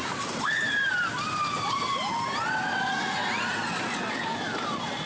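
Vekoma mine-train roller coaster running along its track with a steady rumble, while riders let out several long screams that rise and fall, mostly in the middle.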